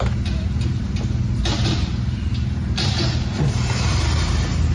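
Knocks and scrapes of the center differential lock actuator being handled and rocked into place against a Lexus GX470 transfer case, with a few sharp knocks near the start, about one and a half seconds in and about three seconds in, over a steady low hum.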